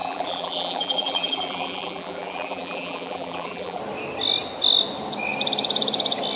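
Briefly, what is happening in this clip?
Songbirds singing in a dawn chorus.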